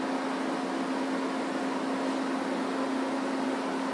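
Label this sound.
spray gun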